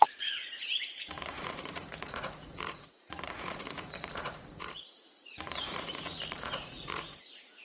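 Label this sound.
pebbles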